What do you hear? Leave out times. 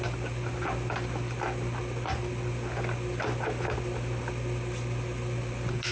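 Scattered light clicks and knocks of a chainsaw's plastic top cover being handled and fitted back onto the saw.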